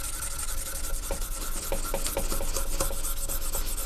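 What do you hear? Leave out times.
Brass lighter shell being sanded with a sanding block in rapid back-and-forth scraping strokes, with a few short pauses, to flatten the small unevenness left from its dents.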